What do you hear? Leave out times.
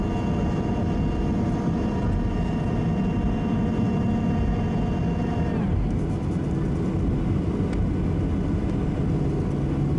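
Cabin noise of a Boeing 737-800 taxiing after landing: a steady rumble under the whine of its CFM56 engines at taxi thrust.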